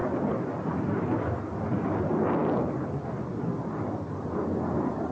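Fighter jet's engines heard in flight: a rough, rumbling noise that swells and fades, loudest about two seconds in.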